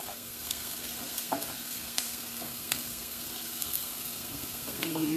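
Diced carrot, capsicum and garlic sizzling in oil in a non-stick frying pan as a wooden spoon stirs them, with a few light clicks and scrapes of the spoon against the pan. A steady low hum runs underneath, and a short bit of voice comes in near the end.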